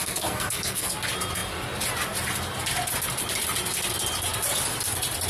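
Budgerigars chirping softly, with scattered small clicks from the flock pecking at a seed dish.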